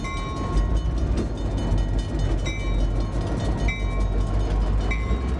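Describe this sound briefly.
Two EMD GP38-2 diesel locomotives rumbling past at close range, with the wheels clacking over the crossing.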